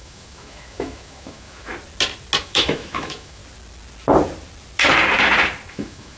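A scatter of light knocks and clicks, then one loud sharp knock about three and a half seconds in, followed by a rattling scrape lasting under a second and a final click.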